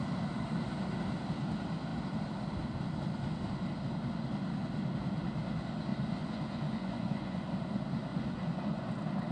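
Steady rumble of a freight train's loaded open wagons rolling along the track, wheel and rail noise with no distinct clacks.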